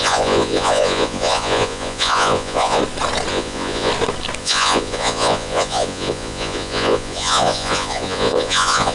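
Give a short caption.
Close-up crunching and chewing of powdery, chunky ice in the mouth: irregular sharp crunches throughout.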